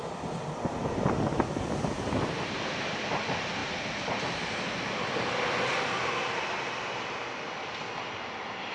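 ÖBB S-Bahn electric multiple unit running round the curve: wheel-on-rail rumble with a few sharp clicks, loudest a second or two in, then easing into a steady rush that slowly fades as the train moves off.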